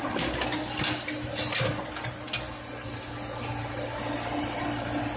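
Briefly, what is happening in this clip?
Komatsu PC70 hydraulic excavator's diesel engine running steadily as the machine digs, a low drone, with a handful of sharp knocks from the bucket and boom working the soil.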